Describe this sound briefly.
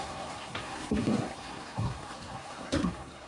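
Toilet flushing: water rushing through the cistern and bowl, with two knocks, as a newly fitted side-entry fill valve is tested for leaks.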